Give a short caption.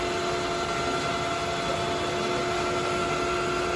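Metal lathe running at steady speed with a constant whine from its spindle drive, the turning tool taking a light finishing pass along the outside diameter of aluminium stock.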